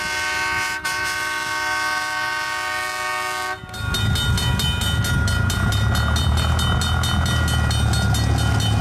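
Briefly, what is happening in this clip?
A narrow-gauge train sounds a long, chord-like horn blast as it nears a grade crossing.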